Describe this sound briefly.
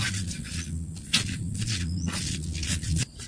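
Rustling and tearing from something being handled by hand.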